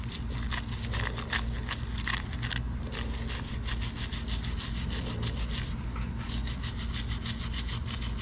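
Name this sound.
paint scraping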